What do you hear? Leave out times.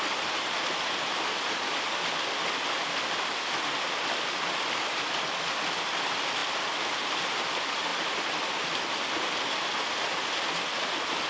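Small waterfall splashing into a shallow rocky pool.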